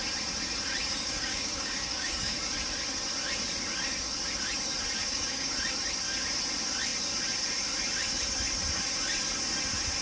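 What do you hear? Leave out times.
Chorus of cicadas calling steadily, a continuous high-pitched drone with many short repeated chirps layered over it.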